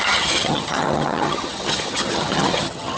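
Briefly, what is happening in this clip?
Wooden chopsticks clicking and scraping against a ceramic rice bowl as rice is shoveled into the mouth, with chewing. Many short clicks.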